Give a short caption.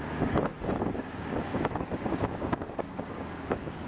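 A vehicle driving along a road: low engine hum and road noise, with wind buffeting the microphone in irregular thumps.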